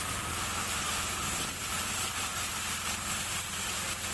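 Auto-rickshaw engine running steadily as it drives through floodwater covering the road, with water splashing and rushing around the wheels.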